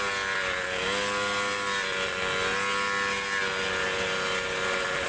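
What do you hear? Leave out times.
A 63cc gas scooter's small engine running under way.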